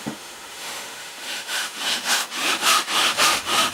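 Cassava tubers being grated by hand on a grater board: rhythmic rasping strokes, about three a second, starting about one and a half seconds in and growing louder.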